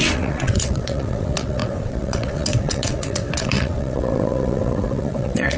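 Scattered small plastic clicks and taps as a plastic Transformers action figure is handled and shifted on a wooden tabletop.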